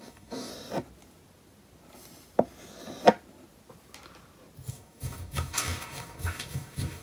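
Solder being wiped off a soldering iron tip: faint scraping and rubbing, a quick run of short strokes in the last few seconds, after a few sharp clicks earlier on.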